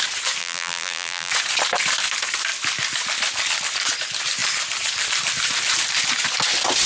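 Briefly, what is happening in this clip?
Footsteps of someone walking quickly along a carpeted corridor, mixed with rustling and small clicks of clothing and handling noise.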